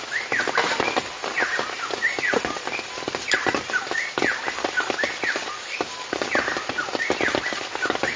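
Night-time animal calls: many short chirping calls, rising and falling in pitch, overlapping in quick irregular succession, mixed with scattered light taps and ticks.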